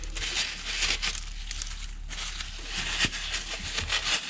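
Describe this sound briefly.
Scratching and scraping at flaking carbon deposits on a BMW N52 cylinder head: a dense, continuous run of small scrapes and clicks.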